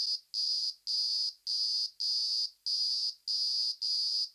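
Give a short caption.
Green grocer cicada calling.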